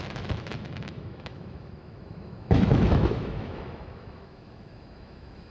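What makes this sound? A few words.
fireworks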